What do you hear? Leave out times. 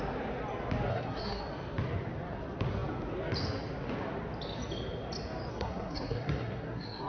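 Basketball game in a gymnasium: the ball bouncing on the hardwood court and many short, high sneaker squeaks, over indistinct voices of players and spectators echoing in the hall.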